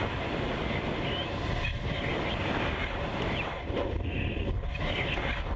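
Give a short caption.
Wind rushing and buffeting over an onboard camera on a high-power rocket in flight: a loud, continuous rumble that flutters unevenly.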